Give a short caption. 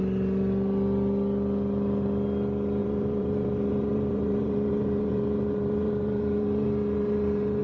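A car engine running with a low, uneven rumble.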